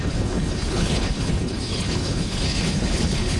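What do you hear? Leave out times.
Freight train of autorack cars rolling past over a bridge: a steady low rumble of wheels on rail, with the wheels squealing.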